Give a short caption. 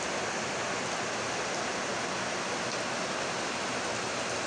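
Heavy rain pouring down steadily: a dense, even hiss with scattered faint drop ticks.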